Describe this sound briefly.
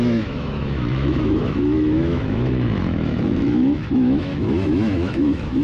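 Dirt bike engine ridden hard off-road, its pitch rising and falling constantly as the throttle opens and closes.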